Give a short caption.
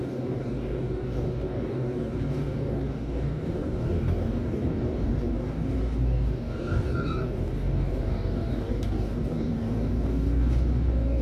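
City bus engine running, heard from inside the bus near the front.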